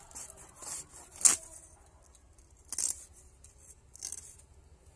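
A knife blade scraping the scales off a whole freshwater carp in short rasping strokes. The sharpest stroke comes about one and a half seconds in, with two more near three and four seconds.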